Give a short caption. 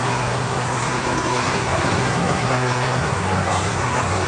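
Steady outdoor background: a low hum under a soft hiss, with scattered faint high chirps and ticks.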